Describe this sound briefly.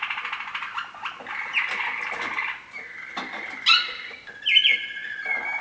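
Waterslager canaries, young birds of the year, singing.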